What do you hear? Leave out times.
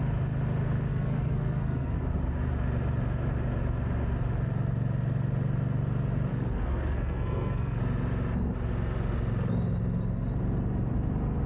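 BMW F900XR's 895 cc parallel-twin engine running steadily under way, with wind noise over the camera microphones.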